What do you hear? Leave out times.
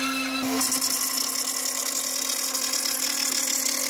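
CNC router spindle running a 1/4" solid carbide upcut single O-flute end mill, milling 3form Chroma plastic sheet.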